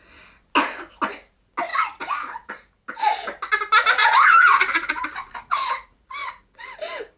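Young children laughing and giggling in short bursts, loudest about three and a half to four and a half seconds in.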